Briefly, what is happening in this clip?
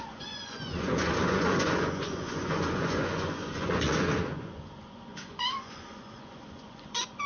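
Kittens meowing for their food.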